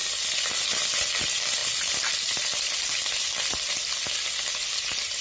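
Chopped green chillies sizzling in hot mustard oil, in a tadka with ajwain, cumin and curry leaves: a steady loud hiss with frequent small pops.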